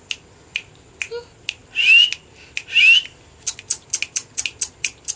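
Indian ringneck parrot giving two short rising chirps about one and a half and two and a half seconds in, among a run of sharp clicks that come faster in the second half.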